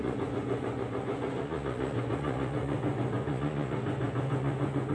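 Velati double shaft paddle mixer running empty: its electric drive hums steadily as the two paddle shafts turn, with an even, fast pulsing. The sound cuts off abruptly at the end.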